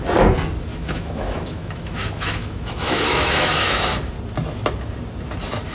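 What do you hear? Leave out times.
Crumbly strawberry crunch topping being packed by hand onto the sides of a frosted cake on a wooden board: soft rubbing and crumbs scattering.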